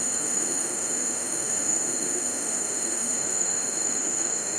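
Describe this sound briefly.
Crickets trilling in a steady, unbroken high-pitched chorus over an even insect hiss.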